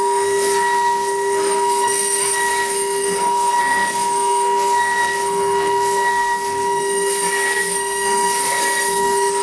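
A DATRON M8Cube CNC milling machine's 2.0 kW high-frequency spindle running with a steady high whine while a small cutter mills an aluminium front panel. A hissing cutting noise swells and fades about once a second as the head moves across the panel.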